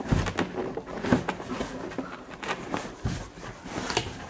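Cardboard shipping box and packaging being handled as items are lifted out: a string of short scrapes, rustles and light knocks, a few a second apart.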